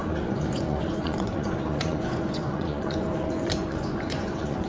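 A person chewing food close to the microphone: soft, irregular wet mouth clicks and smacks, with a steady low hum underneath.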